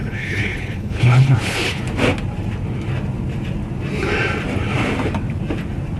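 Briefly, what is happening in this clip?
Used motor oil draining from the oil pan of a 1964 Chevy Impala with the drain plug out, splashing unevenly into a catch pan over a steady low hum.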